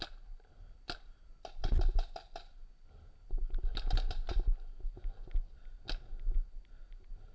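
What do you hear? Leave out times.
Paintball markers firing.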